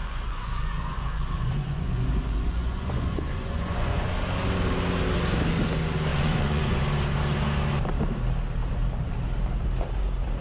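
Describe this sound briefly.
Mitsubishi L300 Delica van's engine running as the van crawls over a rough bush track.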